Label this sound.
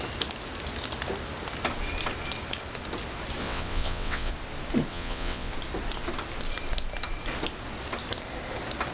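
handling noise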